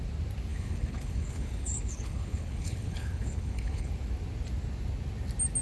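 A few thin, high songbird calls over a steady low rumble: a short falling chirp about two seconds in, and a quick run of three notes near the end.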